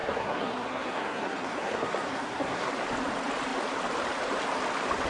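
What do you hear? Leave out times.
A shallow rocky stream running over stones, a steady rush of water.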